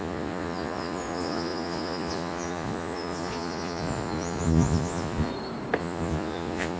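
A small songbird singing high chirps and quick rattling trills over steady outdoor background noise, with a low thump about four and a half seconds in and two sharp clicks near the end.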